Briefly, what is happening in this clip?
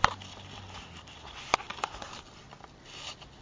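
Handling noise from a handheld camera being turned around.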